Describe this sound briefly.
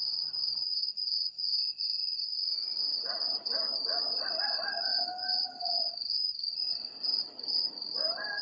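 Crickets chirping in a steady, high, pulsing trill.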